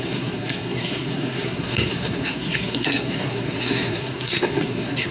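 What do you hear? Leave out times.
Close-miked chewing and mouth sounds of someone eating a bacon, egg and cheese omelette, with scattered short sharp clicks over a steady low hum.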